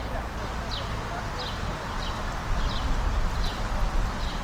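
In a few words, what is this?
footsteps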